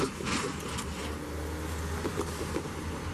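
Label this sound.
locomotive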